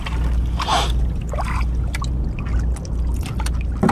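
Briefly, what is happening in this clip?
A wet fishing net being hauled in by hand over the side of a small boat, with seawater trickling and splashing off the mesh back into the sea and small clicks and rustles of the net. A steady low hum runs underneath.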